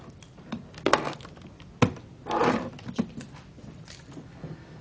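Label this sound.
handling noise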